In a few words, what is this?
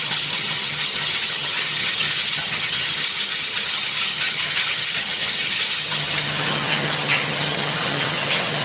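scrap conveyor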